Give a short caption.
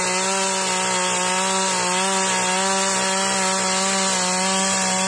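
Stihl two-stroke chainsaw at high revs ripping a log lengthwise into planks.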